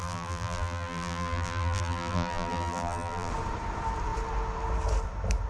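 Steady low rumble of traffic from a nearby highway, with a sharp click near the end.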